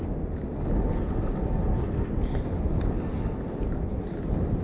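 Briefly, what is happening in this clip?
Wind buffeting the microphone: a fluctuating low rumble.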